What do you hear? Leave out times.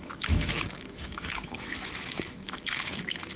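Close-miked chewing of a spoonful of rice burger, with many short, irregular wet clicks and smacks from the mouth.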